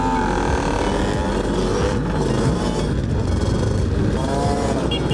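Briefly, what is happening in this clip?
A pack of small motard motorcycles and scooters riding together, engines running steadily with several rev-ups and drops.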